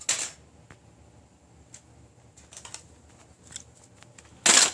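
Toy cars dropped into a plastic bin full of other toy cars: two short clattering crashes about four seconds apart, with a few faint clicks of toys being handled between them.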